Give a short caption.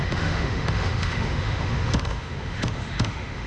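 Meat cleaver chopping meat on a chopping block.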